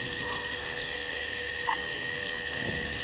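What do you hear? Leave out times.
Night chorus of frogs and insects: a rapid, evenly pulsing high trill over steady high drones.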